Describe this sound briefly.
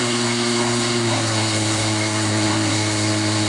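Portable fire pump engine running hard and steadily, driving water through the attack hoses.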